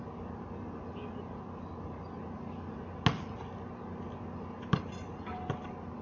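Basketball bouncing on a concrete court: a few separate sharp thuds, the loudest about three seconds in, then two more a couple of seconds later.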